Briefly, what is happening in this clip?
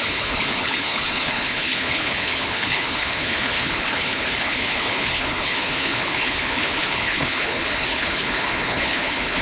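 Band sawmill running steadily as its blade rips a lengthwise cut through an old teak log: an even, unbroken machine noise.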